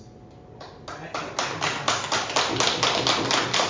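A small audience applauding at the end of a live jazz piece: a quiet first second, then clapping that starts about a second in and quickly builds to steady applause.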